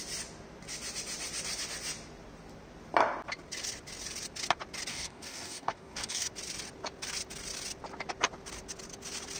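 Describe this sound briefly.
Plywood blocks hand-sanded with a sanding block.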